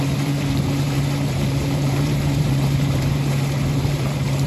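Small fishing boat's motor running steadily under way, a constant hum with water rushing and churning in the wake.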